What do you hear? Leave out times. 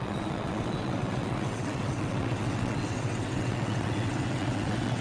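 Class 56 diesel locomotive with its Ruston-Paxman V16 engine passing at the head of a freight train.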